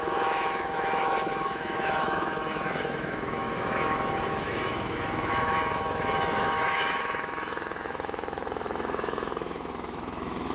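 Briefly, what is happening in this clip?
Eurocopter EC120 Colibri helicopter in flight, its rotor and turbine sound growing louder as it approaches.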